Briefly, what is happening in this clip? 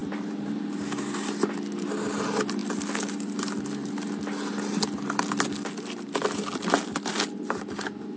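A parcel being unboxed by hand. The packaging crinkles and rustles, a box cutter slices through packing tape, and a cardboard box is opened. Many small sharp crackles and clicks run over a steady low hum.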